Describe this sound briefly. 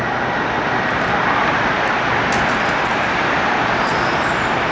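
Steady city traffic noise.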